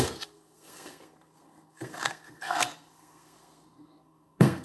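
Mechanical clicks and clunks from a Blaupunkt Wien Stereo CR car cassette radio as its cassette mechanism and knobs are handled: a sharp clunk at the start, two lighter clicks around two to three seconds in, and the loudest clunk near the end, over a faint steady hum.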